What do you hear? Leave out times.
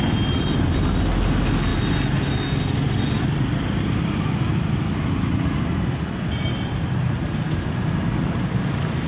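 Road traffic rumbling steadily.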